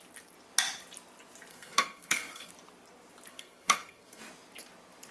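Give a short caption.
Metal spoon clinking against a glass bowl while stirring chicken pieces through mayonnaise: about eight sharp clinks at irregular intervals, some in quick pairs.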